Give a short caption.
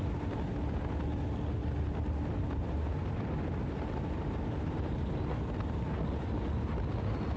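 Wind buffeting the microphone aboard a small trimaran under way on a river: a steady low rumble with a faint even hum underneath.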